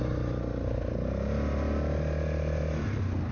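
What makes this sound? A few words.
ATV engine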